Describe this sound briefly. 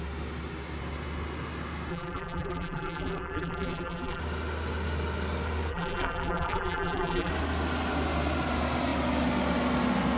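Bobcat skid steer's diesel engine running as it works a soil conditioner through the dirt, growing louder as the machine comes closer.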